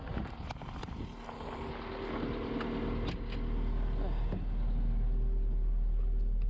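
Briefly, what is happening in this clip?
Cat 906M compact wheel loader's diesel engine running, with scattered knocks and rattles.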